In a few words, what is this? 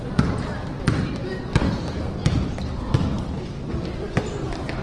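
basketball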